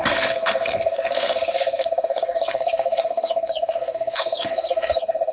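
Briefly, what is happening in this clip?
Night insects, crickets, chirping in a steady high trill. A few short falling chirps come now and then.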